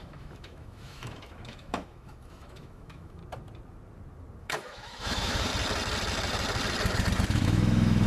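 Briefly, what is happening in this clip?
Husqvarna YTH2148 riding mower's engine being started.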